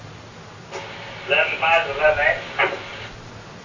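A man speaking a short, unclear phrase about a second in, lasting about a second and a half.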